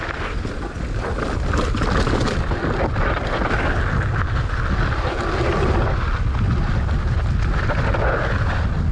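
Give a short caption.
A mountain bike descending a loose-dirt downhill trail: wind rushing over the microphone and tyres rolling on loose ground, heard as a steady low rumble with a rougher hiss above it.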